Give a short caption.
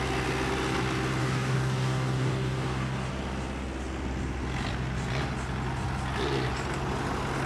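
Tractor engine running steadily.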